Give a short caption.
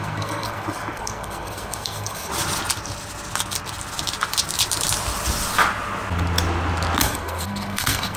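Green insulating paper rustling and crackling as it is handled, folded and smoothed by hand onto a lithium-ion battery pack of 18650 cells, with scattered sharp clicks and snaps.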